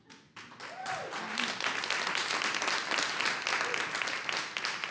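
Audience applauding: dense clapping that builds about a second in and dies away near the end.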